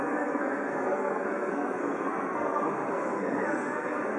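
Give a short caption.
Street ambience at a busy pedestrian crossing: a steady wash of crowd voices and traffic noise.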